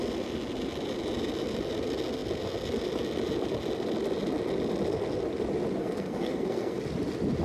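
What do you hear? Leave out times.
Longboard wheels rolling over an asphalt path.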